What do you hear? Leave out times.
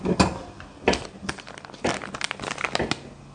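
Plastic food packaging crinkling and crackling in short, irregular bursts as it is handled.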